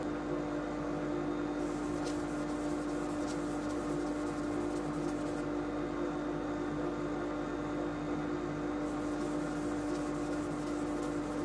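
Steady hum of workshop machinery running at an even pitch, with a few faint light clicks; the sound cuts off abruptly near the end.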